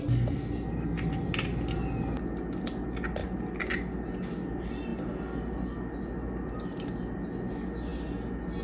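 Eggs cracked by hand over a pot: several sharp cracks and snaps of eggshell in the first half. A steady low hum comes in about half a second in and runs under it.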